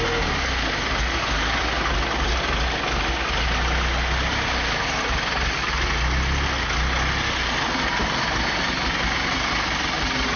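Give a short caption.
Diesel engine of a Foton light dump truck idling steadily, heard up close.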